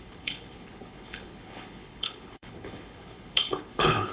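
Dorito tortilla chips crunching as they are chewed: a few sharp crackles about a second apart, then a short rustle of a paper napkin near the end.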